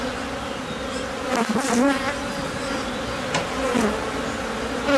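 Honeybee colony buzzing from an opened hive: a steady hum of many bees, with a few single buzzes rising and falling in pitch over it.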